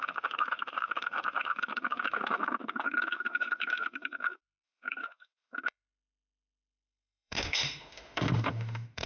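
Water running from a water dispenser's tap into an insulated tumbler for about four and a half seconds, then two brief spurts as the tap is let go. A few knocks and clatter come near the end.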